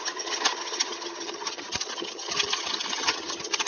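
A screwdriver tightening the terminal screw that clamps a neutral wire in a breaker panel's neutral bar: a fast, busy run of clicking and rattling, busiest in the second half.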